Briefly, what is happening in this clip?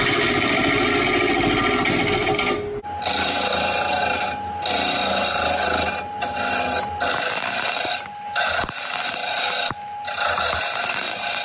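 Turning gouge cutting a spinning oak burl blank on a wood lathe.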